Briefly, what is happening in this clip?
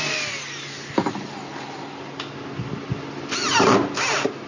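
Hand-held power drill run in short bursts, drilling holes into wood. Its motor speeds up and slows with each squeeze of the trigger. The bursts come in quick series, with a few longer runs.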